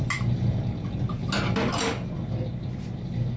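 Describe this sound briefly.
Glassware and dishes clinking as they are handled on a kitchen counter.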